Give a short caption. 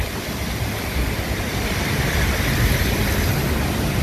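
Wind buffeting the camera microphone outdoors on a breezy beach, a continuous low rumbling noise that swells and eases.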